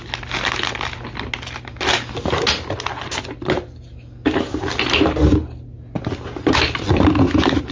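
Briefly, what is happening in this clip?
Unpacking noise: rustling of a cardboard box and crinkling of small plastic bags of screws, with scattered clicks and knocks of plastic clamp parts.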